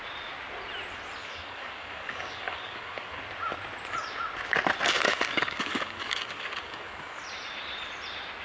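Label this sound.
birds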